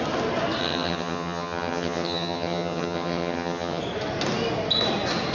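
A frontball rally: the ball smacks against the front wall and court floor several times, each hit echoing in the hall, with short high shoe squeaks on the court floor. A steady murmur of crowd chatter runs under it.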